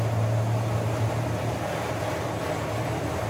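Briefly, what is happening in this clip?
Reciprocating saw cutting through the sheet-metal cabinet of an old chest freezer.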